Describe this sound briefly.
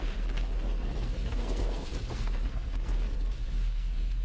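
Wind buffeting the microphone.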